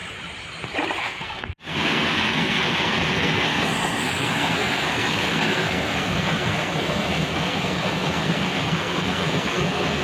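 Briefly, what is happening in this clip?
Flowing river water.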